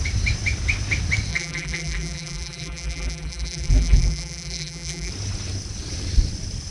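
A bird calling a quick run of about ten short, even notes, roughly five a second, that fades out after a couple of seconds. A faint steady high hiss runs underneath.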